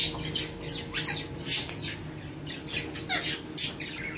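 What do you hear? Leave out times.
Chicken chicks cheeping.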